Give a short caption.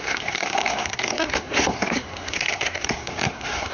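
Scissors cutting through thin cardboard.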